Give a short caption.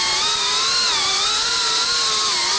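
GEPRC Cinelog 35 FPV cinewhoop's motors and propellers whining steadily, the pitch wavering up and down as the throttle changes.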